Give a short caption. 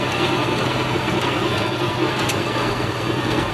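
International Harvester 706 tractor engine running steadily while the tractor works a mounted moldboard plow through sod.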